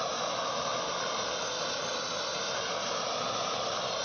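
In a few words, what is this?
propane torch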